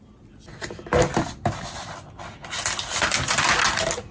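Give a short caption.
Air fryer basket and paper liner being handled.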